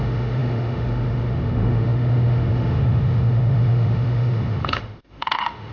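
Steady low machine hum that stops about five seconds in, followed by a sharp click and a short rattle of clicks.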